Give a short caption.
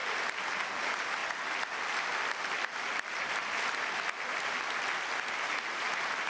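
Audience applauding: dense, steady clapping that begins right after the orchestra's final chord.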